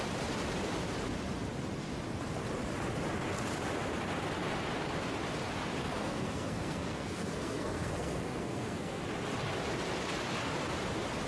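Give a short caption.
Ocean surf.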